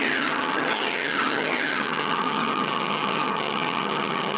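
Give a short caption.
2008 Triumph Street Triple's 675cc three-cylinder engine, through its stock under-seat exhaust, revved in three quick throttle blips, each falling straight back.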